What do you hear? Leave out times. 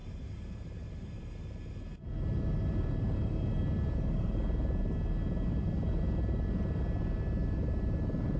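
Airbus H125 helicopter's turbine whine and rotor noise, heard from inside the cockpit.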